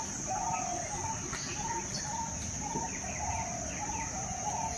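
Forest ambience: birds calling, one giving a short note over and over about twice a second with other chirps scattered above it, over a steady high insect drone.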